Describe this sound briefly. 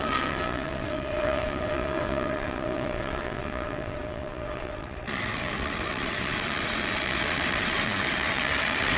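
Boeing 777 jet engines under take-off power, growing louder as the airliner climbs past.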